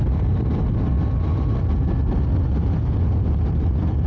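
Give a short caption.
KTM Duke 390's single-cylinder engine running at highway speed, speeding up to about 130 km/h and easing back, under a steady rush of wind on the microphone.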